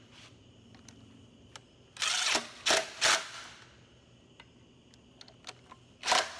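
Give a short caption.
DeWalt cordless impact driver tightening the bolts of a tractor brake housing in short bursts.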